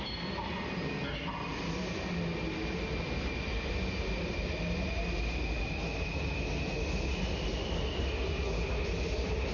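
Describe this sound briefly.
Washington Metro subway train running in the station: loud rumble of the cars with a steady high wheel squeal and a whine that slowly rises in pitch.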